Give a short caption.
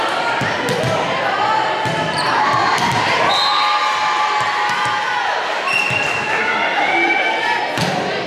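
Volleyball being hit and bouncing on a hardwood gym floor, mixed with players' shouted calls and spectators' chatter echoing in a large gym.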